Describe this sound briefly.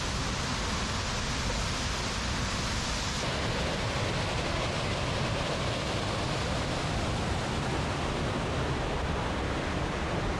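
Steady rushing roar of the Sgwd-yr-Eira waterfall, about 25 feet high, with a low rumble under the hiss.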